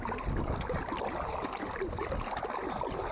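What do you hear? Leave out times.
Paddling a small canoe with a double-bladed paddle: uneven splashing and dripping as the blades dip and pull through the water, with an occasional small click.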